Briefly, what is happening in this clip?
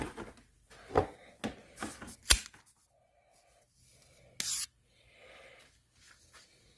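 Handling noises.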